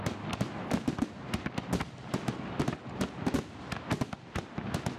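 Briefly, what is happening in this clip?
Fireworks display.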